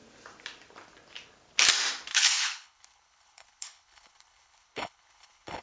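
Pump-action shotgun being racked: after a few light handling clicks, two loud metallic strokes about half a second apart as the fore-end is pulled back and pushed forward. A short sharp click follows about two seconds later. The double sound of the rack stands in for the two claps that set off a Clapper sound-activated switch.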